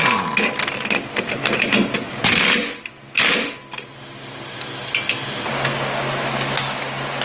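Hand tools clicking and clinking against metal while a rusted lower control arm bolt is worked loose, with two short loud hissing bursts about two and a half and three and a half seconds in.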